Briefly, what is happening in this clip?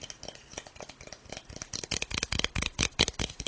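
ASMR hand sounds close to the microphone: a rapid, uneven run of light skin taps and crackles from fingers and palms moving.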